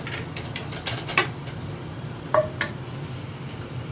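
Kitchen utensils and cookware being handled by the stove: a few knocks and clatters, loudest about a second in, then a short ringing clink about two and a half seconds in, over a steady low hum.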